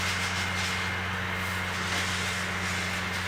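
Mini Maker hand-cranked die-cutting machine faintly rolling a cutting-plate sandwich through its rollers, a quiet even rolling hiss over a steady low electrical hum.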